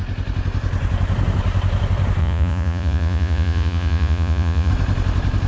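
2023 Kawasaki Ninja 400's parallel-twin engine idling steadily with a rapid, even low pulse.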